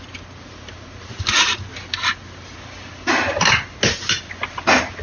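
Hands handling small parts and tools on a workbench cutting mat: a handful of short scrapes and clicks, the loudest bunched near the end.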